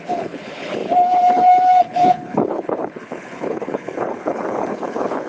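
Narrow-gauge steam train's whistle: a brief toot, a long blast and another brief toot, followed by the noise of the train on the move, a dense rattle.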